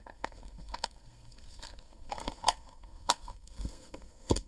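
Irregular small clicks, scrapes and snaps of the screwed-in battery being worked loose and lifted out of a NAVIS Orion handheld GLONASS navigator's case, with a few sharper snaps in the second half.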